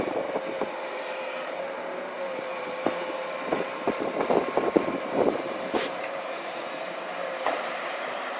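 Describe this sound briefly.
Komatsu long-reach excavator running as it digs underwater from a pontoon, a steady engine and hydraulic drone with a steady whine.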